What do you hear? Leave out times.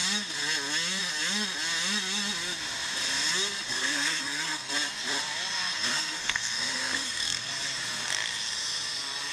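Vintage motocross motorcycle engine heard from onboard, revving up and down continuously as the throttle opens and closes through the turns and jumps, under a steady rushing hiss of wind.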